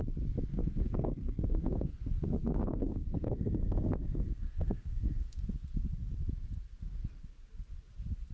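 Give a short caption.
Wind buffeting the microphone in loud gusts, with a fishing reel being wound as a carp is played on a bent rod.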